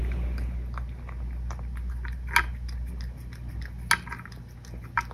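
A cat chewing dry kibble from a dish: a few sharp, scattered crunches, the loudest a little past halfway and another near the end.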